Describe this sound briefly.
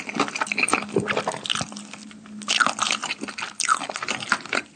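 Close-miked biting and chewing of crispy battered fried chicken: the crust crackles and crunches in a dense, irregular stream of bites, with a few short lulls.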